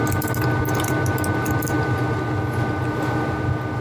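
A few faint computer keyboard keystrokes, scattered clicks in about the first two seconds, then only a faint steady hum.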